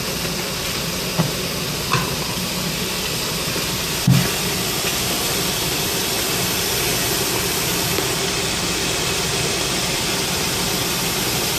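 Steady hiss of an aluminium tiered steamer steaming rice cakes on a gas stove, with a few sharp knocks, the loudest about four seconds in.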